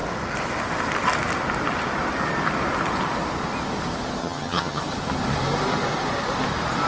Kapela, Nova Gorica, Slovenija - Zvonenje
Church bell ringing.
Nova Gorica, Slovenia, June 2017